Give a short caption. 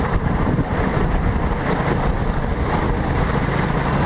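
Miniature railway train running along the track, heard from a riding car: a steady rumble of small wheels on the rails.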